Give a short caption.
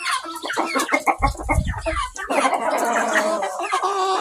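A barn flock of hens and roosters clucking, with many short clicks from the birds moving and scratching in the litter.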